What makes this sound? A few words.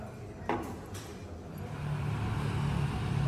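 traffic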